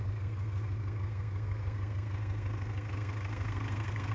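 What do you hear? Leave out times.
Mitsubishi Canter 4x4 fire truck's engine idling steadily with its cab tilted up, the engine uncovered and heard directly, with an even low pulse.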